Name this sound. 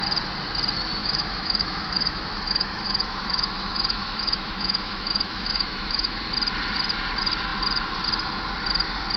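cricket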